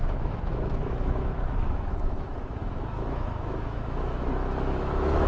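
Motorcycle engine running on the move under steady wind and road noise. The engine note rises toward the end as the bike speeds up.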